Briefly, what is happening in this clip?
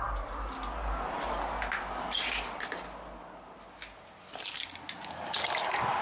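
Footsteps crunching and scraping over rubble and debris.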